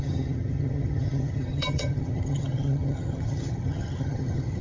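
A metal spoon clinking twice against the cast-iron Dutch oven, two sharp ringing taps about a fifth of a second apart about two seconds in, over a steady low rumble.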